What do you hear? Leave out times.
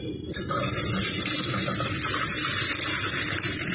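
Boiled chopped onions and their hot cooking water poured from a saucepan into a stainless-steel mesh strainer over a steel bowl, splashing steadily.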